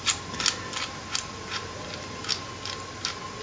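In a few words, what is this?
pin vise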